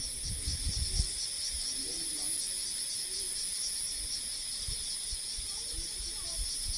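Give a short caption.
A steady, high-pitched chorus of insects chirring.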